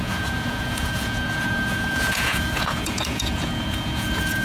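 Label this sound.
wrench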